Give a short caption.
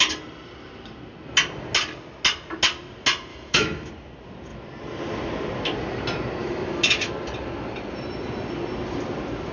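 Hammer blows on metal under a vehicle during gearbox removal.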